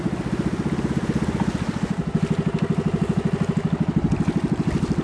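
Small engine of an outrigger fishing boat (bangka) running steadily under way, a fast, even putter, with a brief hiss at the very start.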